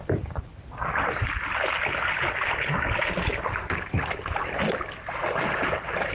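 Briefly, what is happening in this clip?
Water splashing and sloshing close by.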